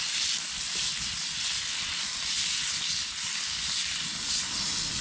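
Meat sizzling in very hot grease over a campfire, a steady hiss with a low rumble underneath; the fat is hot enough that a grease fire is about to start.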